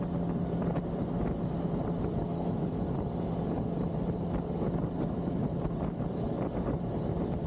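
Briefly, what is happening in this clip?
Benelli 502C's 500 cc parallel-twin engine running at a steady cruising speed while riding, holding an even pitch, with wind noise rushing over the camera microphone.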